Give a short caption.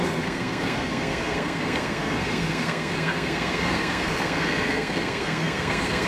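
Grain train's steel-wheeled hopper wagons rolling past at speed: a loud, steady rumble and clatter of wheels on rail, with a high-pitched squeal from the wheels running through it.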